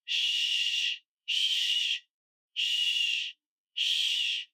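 A voice saying a drawn-out "shh" four times, each lasting about a second with short pauses between. It is the /sh/ sound of the letters sh, standing for the ocean heard in a seashell.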